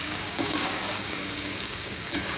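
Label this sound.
stirring pan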